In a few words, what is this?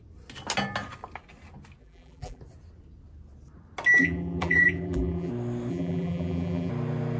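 microwave oven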